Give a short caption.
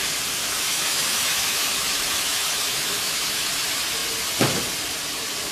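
Frying pan of browned guinea fowl pieces sizzling in hot oil as lemon juice is poured in and boils off: a steady hiss.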